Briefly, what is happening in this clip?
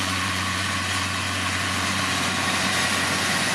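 Diesel engine of heavy road-construction machinery running steadily with a low, even hum, growing gradually louder as its higher-pitched mechanical noise builds.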